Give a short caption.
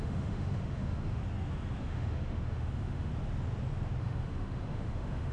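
Steady low rumble of busy city street traffic, vehicles running and passing continuously.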